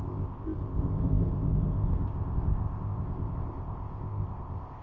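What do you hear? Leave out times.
Steady wind rush and road rumble on a handlebar camera as an electric bike rides fast over asphalt.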